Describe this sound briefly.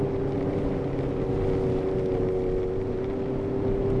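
2022 Ski-Doo Renegade Enduro's Rotax 900 ACE Turbo three-cylinder engine running at steady trail speed, its pitch dipping briefly and recovering a few times as the throttle eases and opens again.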